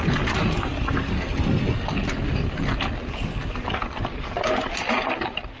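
Mountain bike rolling downhill on a dry dirt trail: a steady rumble of tyres on dirt with scattered clicking and rattling from the bike, and a burst of clunks about four and a half seconds in as it rolls over a rock step, after which it goes quieter.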